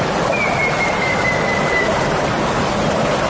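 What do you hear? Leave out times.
Steady rush of a small stream with birds calling over it.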